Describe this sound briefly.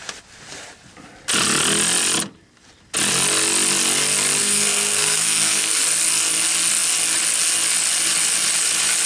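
Power tool on a 13 mm socket and long extension, unscrewing the bolt at the steering linkage coupler.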